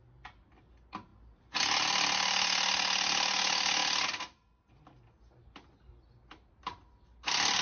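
Impact wrench running on a wheel's lug nuts in two bursts, the first about two and a half seconds long starting about one and a half seconds in, the second about two seconds long near the end. Sharp clicks come just before each burst.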